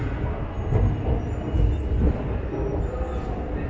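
Escalator running while being ridden: a steady low mechanical rumble, with a few louder bumps.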